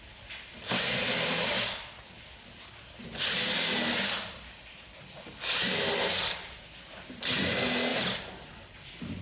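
DeWalt 20V XR cordless hammer drill/driver run in four short bursts, each under a second and about two seconds apart, boring holes into wood, with a steady high motor whine in each burst.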